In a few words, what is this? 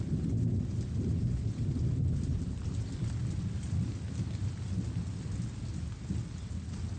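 thunderstorm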